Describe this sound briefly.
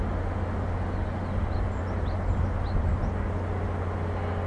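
Distant shipyard and harbour ambience: a steady low hum with irregular low rumbles, and scattered short, high chirps of small birds.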